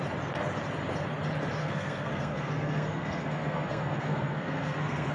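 Electric hoist motors of a suspended work cradle running with a steady low hum as the platform travels up the building face.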